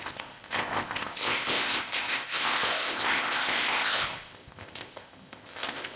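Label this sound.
paper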